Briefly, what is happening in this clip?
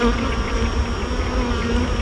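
Honeybees buzzing around an open hive.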